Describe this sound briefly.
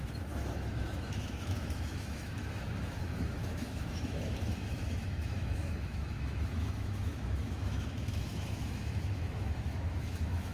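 Union Pacific intermodal freight train's container flatcars and double-stack well cars rolling past: a steady low rumble of steel wheels on rail.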